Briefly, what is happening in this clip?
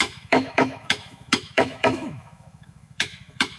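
Hand tool chopping into wooden timber of a house frame.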